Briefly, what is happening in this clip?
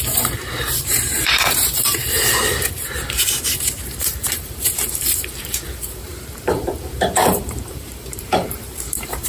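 Scattered light metallic clicks, taps and scrapes from a screwdriver and hand tools working a part into place at the top of a John Deere L130 lawn tractor's front steering spindle, with a few sharper knocks.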